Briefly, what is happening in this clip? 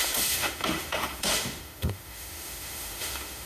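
Irregular clicks, knocks and clatter of hard plastic scooter bodywork and metal parts being handled and fitted by hand.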